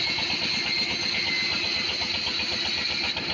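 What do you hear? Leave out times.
Large band saw running steadily and sawing a log into planks, a continuous machine drone with a steady high whine.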